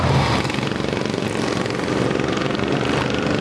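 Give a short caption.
Racing lawn mowers running flat out around a dirt track: a loud, steady engine drone whose pitch rises and falls as the mowers accelerate and back off.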